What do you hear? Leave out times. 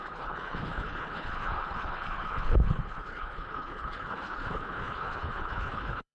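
Shallow creek water running over rocks, a steady rushing noise.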